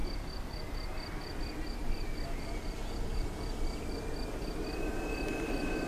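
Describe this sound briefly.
Twin 120 mm Schubeler electric ducted fans of a large RC Airbus A350 model whine faintly, gliding in pitch on a low-throttle landing approach.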